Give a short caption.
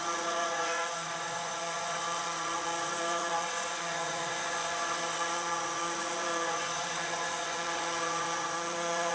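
CNC router spindle and bit cutting wet stone, running steadily at high speed with a high whine.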